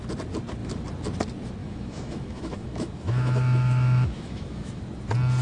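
A low electric buzz sounding in one-second pulses about two seconds apart, twice, after a few faint clicks.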